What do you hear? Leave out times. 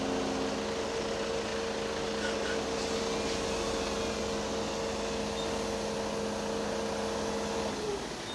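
Diesel engines of a Volvo EC380E excavator and Mercedes-Benz Arocs tipper trucks running steadily.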